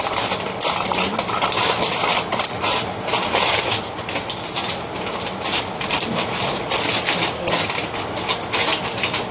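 Thick aluminium foil crinkling and crackling in quick, irregular rustles as hands press and crimp it down over a pan.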